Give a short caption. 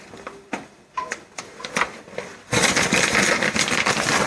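Crinkling and rustling of packaging and a foil tray as shredded cheese is sprinkled by hand over minced meat, in two bursts.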